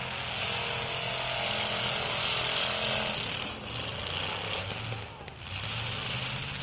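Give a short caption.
Several demolition derby cars' engines running hard, their pitch rising and falling as they rev, with crowd voices mixed in.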